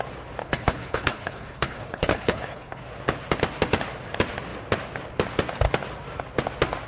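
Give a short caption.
Fireworks display.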